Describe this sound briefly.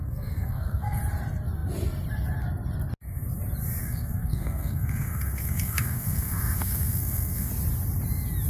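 Birds calling here and there over a steady low rumble and high hiss, with dry straw rustling and crackling as it is heaped by hand.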